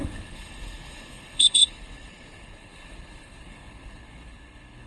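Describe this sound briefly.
A coach's whistle gives three short blasts.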